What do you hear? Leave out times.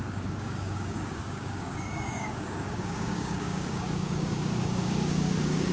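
Outdoor background noise.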